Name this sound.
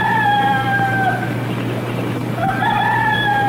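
rooster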